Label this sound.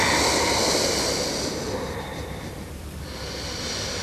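breathing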